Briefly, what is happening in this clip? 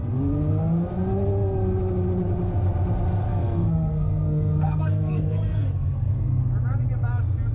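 Toyota 2JZ inline-six engine in a GT86 drift car, heard from inside the cabin, revving up and down hard as the car is driven.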